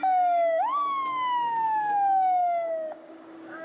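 A loud wailing tone like a siren: it rises sharply, then falls steadily in pitch for about two seconds and cuts off. A few short rising-and-falling wails follow near the end.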